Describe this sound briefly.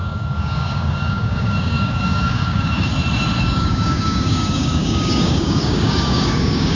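Jet airliner's engines on the runway: a deep rumble and a high steady whine grow louder as the aircraft approaches.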